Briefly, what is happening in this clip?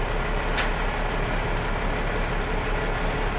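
The diesel engine of a Peterbilt V100 heavy rotator wrecker running steadily at a constant speed with a deep low hum, heard close up from on the truck. A few faint, light clicks are scattered through it.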